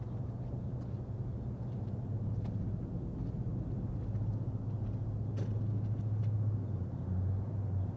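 A machine running with a steady low hum, its pitch shifting slightly a few times, with a few faint ticks.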